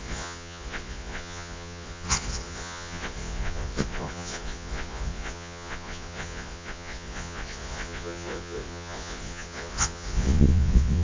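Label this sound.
ambience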